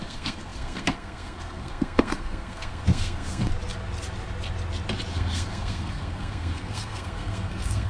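Hands working a nylon ratchet strap and an aluminium angle bracket against a battery case: scattered small clicks, taps and rustles of the webbing over a steady low hum.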